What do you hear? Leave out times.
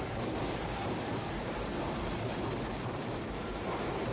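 A Sotetsu electric commuter train running slowly along the platform track close by, with a steady rail rumble and clatter.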